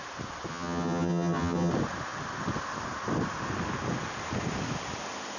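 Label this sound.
wind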